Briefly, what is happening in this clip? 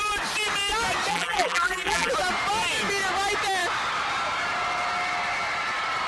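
Gymnasium crowd and players screaming and cheering at a game-winning buzzer-beater three-pointer.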